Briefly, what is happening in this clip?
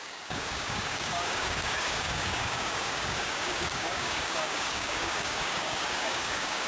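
A quiet, steady hiss of outdoor ambience.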